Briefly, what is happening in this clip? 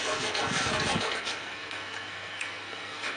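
Hand file rasping on the spring-steel jaws of a pair of tongs clamped in a bench vise.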